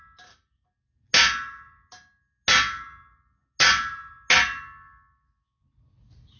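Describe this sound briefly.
Hammer blows on the steel of a notched chassis subframe section, each strike ringing. First come a few slow, spaced blows.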